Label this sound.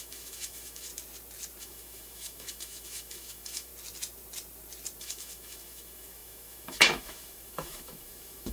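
hammer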